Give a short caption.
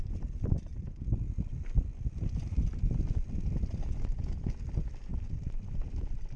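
Canyon Spectral full-suspension mountain bike running fast down a rough dirt trail: a constant low rumble of tyres and wind on the microphone, broken by many irregular knocks and rattles as the bike hits bumps.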